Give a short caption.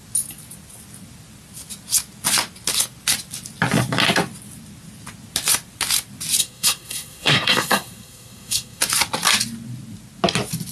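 A deck of cards being shuffled and handled by hand: irregular clusters of short card slaps and flicks.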